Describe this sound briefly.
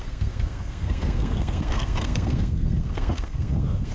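Mountain bike riding fast down a rough dirt trail: heavy wind rumble on the camera microphone with frequent knocks and rattles from tyres hitting stones and roots and the bike's chain and frame clattering.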